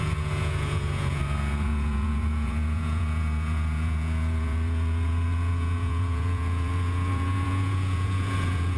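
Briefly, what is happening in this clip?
Yamaha R1 inline-four sportbike engine running hard at high revs in sixth gear at around 240 to 280 km/h, under a heavy low wind rumble.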